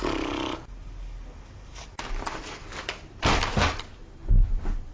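Dull thumps and rustling of someone shifting on a couch and handling tissues and packages. A faint click comes about two seconds in, and the loudest thumps come about three and a half and four and a half seconds in.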